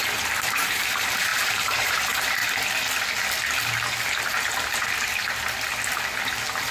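Hot oil in a kadhai sizzling steadily with dense fine crackling as potato-wrapped chicken pieces deep-fry.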